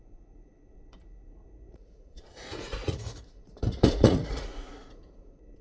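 Hand-work sounds of small parts being handled during a 3D printer assembly: two bursts of rustling and clattering, the second one louder.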